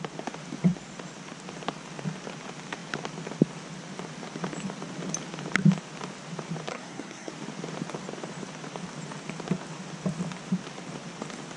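Steady rain, with single drops ticking sharply here and there, a few louder ones near the middle.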